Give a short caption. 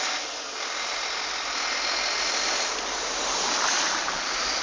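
A vehicle engine idling steadily under a loud even rush of noise.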